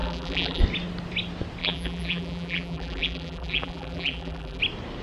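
A small bird calling a steady series of short, high chirps, about two a second. There is a soft low thump about a second in.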